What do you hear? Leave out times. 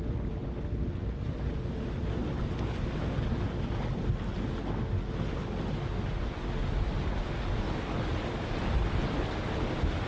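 Wind blowing across the microphone.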